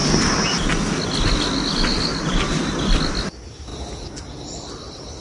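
Insects shrilling in the forest: a steady high whine, then a run of quick pulsing chirps for about two seconds. The sound cuts to near silence about three seconds in.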